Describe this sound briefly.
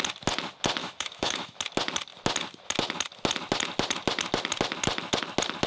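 Rapid fire from a Steyr AUG rifle.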